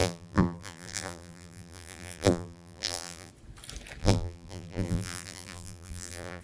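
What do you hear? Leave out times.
Glossy slime, full of glitter, sequins and beads, being squished, stretched and folded by hand in a glass bowl: irregular sticky crackles and pops.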